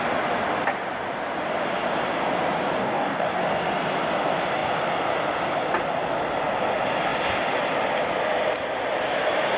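Bombardier Dash 8 Q400's two Pratt & Whitney PW150A turboprops running at taxi power, a steady drone with two brief clicks about half a second in and near the middle.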